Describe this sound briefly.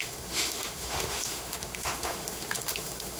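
Wooden spoon stirring thick, lumpy baghrir batter of semolina, flour and water in a metal bowl: faint wet squelching with light scattered clicks and a couple of soft thumps.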